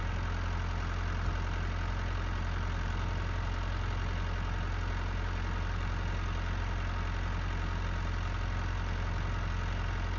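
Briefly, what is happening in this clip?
Tractor engine idling steadily.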